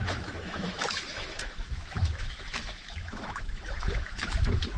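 Sea water lapping and splashing against a fishing kayak's hull, with sharp slaps every second or two over a low, uneven rumble.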